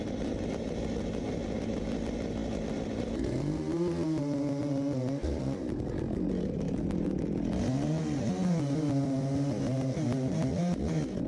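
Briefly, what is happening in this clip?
Big Stihl MS880 two-stroke chainsaws running under load, cutting through a log.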